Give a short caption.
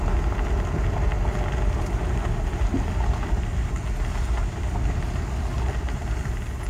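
Car driving slowly on a gravel road, heard from inside the cabin.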